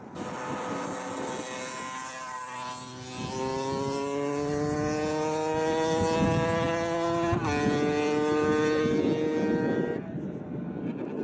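A motor vehicle's engine accelerating, its pitch climbing steadily, then dropping at a gear change about seven and a half seconds in and climbing again, over wind and road noise. The sound starts and stops abruptly.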